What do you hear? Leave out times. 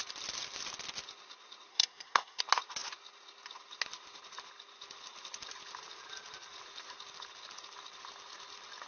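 Kitchen handling sounds from mixing cookie dough in a glass bowl: spice jars shaken and tapped, clicks and scrapes as cocoa and spices go in, and dough worked by hand. A faint steady hum sits under it all.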